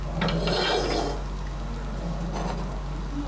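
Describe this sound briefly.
Kitchen pan-and-utensil clatter.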